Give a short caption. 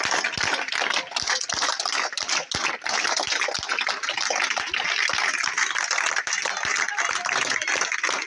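A crowd clapping continuously, the claps dense and uneven, with voices mixed in.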